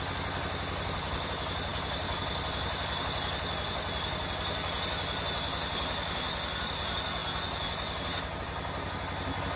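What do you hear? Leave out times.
Sawmill band saw running steadily and ripping a rain tree slab lengthwise.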